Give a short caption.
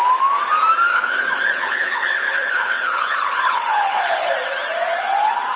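Emergency vehicle sirens sounding together.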